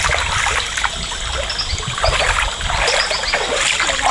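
River water trickling and lapping around a wooden canoe, with a few small splashes and knocks.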